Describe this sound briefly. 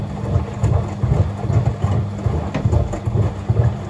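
Bosch WFCX 2460 front-loading washing machine turning its drum in the wash, the motor humming while the wet blanket tumbles and sloshes with regular low thuds.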